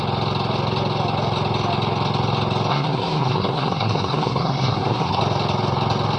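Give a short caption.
Small petrol engine running steadily at a constant speed.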